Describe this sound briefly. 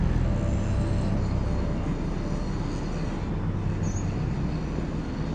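A loud, steady, low mechanical rumble, as from a large engine running.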